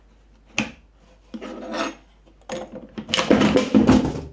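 A homemade Allen-key T-handle crank being turned in the height adjustment of a router's fixed base under a router-table insert plate, raising the router for a bit change: a single click about half a second in, then scraping and rubbing that comes in short spells and is loudest about three and a half seconds in.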